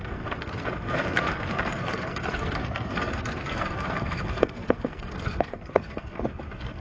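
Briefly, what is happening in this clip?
Golf clubs clinking and rattling against each other in a carry bag, in quick irregular clicks.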